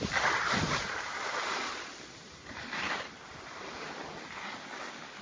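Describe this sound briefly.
Wind rushing over the microphone together with the scrape of skiing over packed snow.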